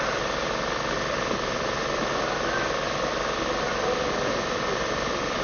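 Steady background hiss with a faint steady hum, and faint voices far off.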